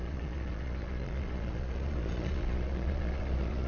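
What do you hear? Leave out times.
A farm tractor's diesel engine runs under load, its pitch stepping up and down several times as the engine speed changes.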